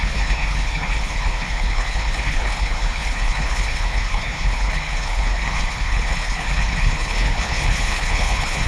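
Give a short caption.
Steady rush of wind buffeting a board-mounted action camera's microphone during a fast downhill run, with the continuous roll of skateboard wheels on asphalt underneath.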